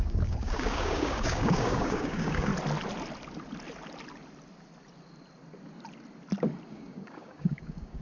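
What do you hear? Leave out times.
Plastic sit-in kayak being paddled.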